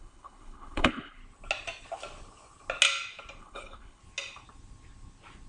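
Handling noises of a large makeup brush being worked in a jar of loose powder: a sharp knock about a second in, then lighter clicks and a short hiss.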